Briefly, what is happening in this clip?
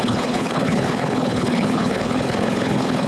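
A 5 hp Briggs & Stratton single-cylinder flathead engine running with no governor, its speed set by hand at the throttle linkage.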